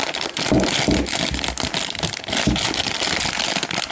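Black plastic foil blind bag crinkling as it is handled, with dense, irregular crackles throughout and a couple of dull bumps from the figure inside.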